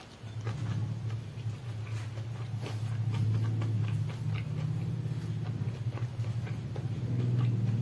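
A steady low engine hum comes in about half a second in and holds, the loudest sound, like a motor vehicle running close by. Over it are soft chewing clicks and lip smacks from someone eating with their hands.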